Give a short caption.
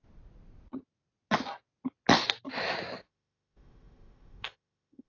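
A few short breathy, hissing noises from a person, such as puffs of breath or a stifled sneeze.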